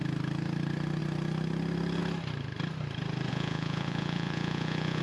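Small motorcycle engine of a habal-habal motorcycle taxi idling steadily close by, with a brief dip about halfway through.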